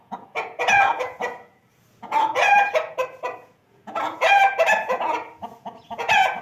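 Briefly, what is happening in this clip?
Chicken clucking.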